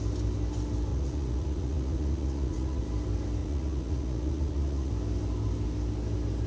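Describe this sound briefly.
Steady low rumble with a constant droning hum of machinery.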